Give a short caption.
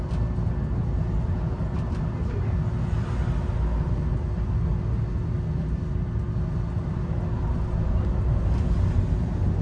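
Nagasaki Electric Tramway streetcar heard from the cab.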